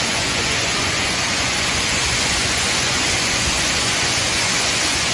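Heavy thunderstorm rain falling steadily: a dense, even hiss.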